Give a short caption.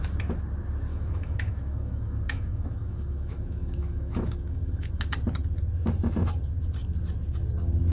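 Scattered small metal clicks and scrapes of a valve-adjusting tool and feeler gauge working at a rocker arm adjusting screw on a Honda 3.2L V6, setting the valve clearance.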